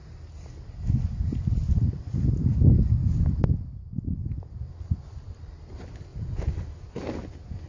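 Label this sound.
wind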